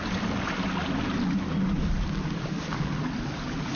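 Wind buffeting the microphone in a steady low rumble, with a small moorland stream running underneath.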